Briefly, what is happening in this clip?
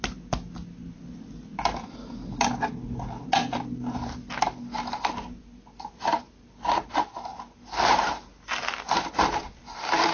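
Small plastic toy-house parts clicking, snapping and scraping as they are fitted together by hand.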